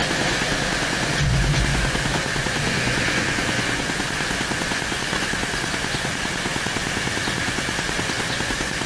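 Steady low outdoor background noise with a single dull thump about a second in.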